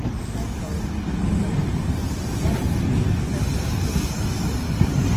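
Double-deck electric suburban train pulling into the station platform, its rumble growing steadily louder as it draws alongside.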